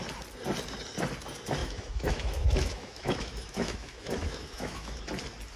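Footsteps on a concrete lane, about two steps a second, with a low rumble about halfway through.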